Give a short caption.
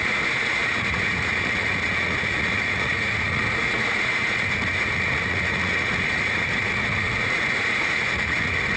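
Racing kart engine running hard at high revs, heard from on board.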